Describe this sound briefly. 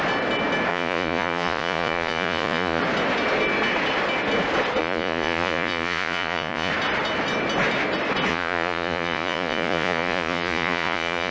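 Freight train of piggyback trailers on flatcars rolling past close by, with a steady rumble of wheels on rail and repeated clacks as the wheels cross rail joints.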